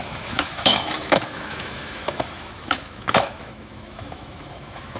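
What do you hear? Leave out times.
Skateboard on concrete: urethane wheels rolling with a rough hiss, broken many times by sharp cracks of the tail popping and the board landing, often two in quick succession. There are scrapes of the board grinding along a ledge.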